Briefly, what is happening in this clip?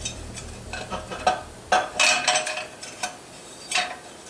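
Light metallic clinks and knocks as the aluminium cylinder block of a Honda CBR1000F engine is lowered over the cylinder studs onto pistons held in piston ring compressors.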